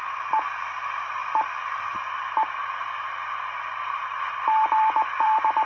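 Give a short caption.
2 m amateur radio transceiver receiving a repeater on 145.7125 MHz: the open carrier comes through as a steady hiss.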